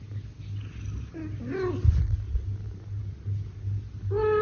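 Cat meowing: a short wavering meow a little under two seconds in, then a longer, steadier one near the end. A soft low thump comes about two seconds in, and a faint low hum runs underneath.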